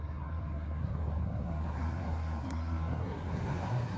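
Steady low outdoor rumble, with one brief high click near the end.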